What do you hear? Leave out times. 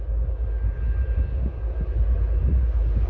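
A 'Ludmilla' diesel locomotive (DB class 232 family) approaching at the head of a freight train, its diesel engine running with a deep rumble that grows steadily louder.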